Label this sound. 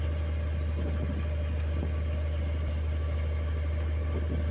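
boat engine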